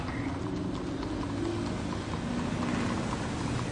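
City street traffic with a bus passing close by, its engine rumbling, while a line of ridden horses clops across the road.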